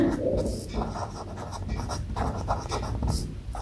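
Felt-tip marker writing on paper: faint, irregular short scratchy strokes as letters are drawn.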